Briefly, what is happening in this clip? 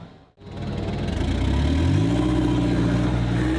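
Nissan Patrol 4x4's engine revving hard and easing off over and over as it works the truck up out of a muddy rut.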